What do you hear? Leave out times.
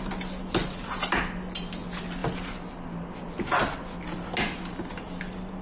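A metal utensil clinking and scraping against a metal roasting tray at irregular intervals, with soft wet sounds as marinated pork chops are turned in it. A steady low hum runs underneath.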